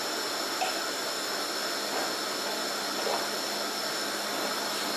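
Steady background hiss with a faint, even high-pitched whine, and a few faint small sounds over it.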